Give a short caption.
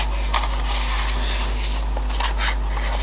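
Leather and tools being handled: scattered light scratches, rustles and clicks over a steady low hum.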